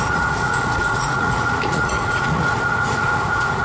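Steady room noise with a constant thin high hum and no distinct event.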